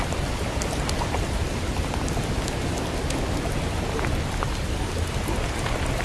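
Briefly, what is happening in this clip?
Steady hissing, crackling noise over a heavy low rumble.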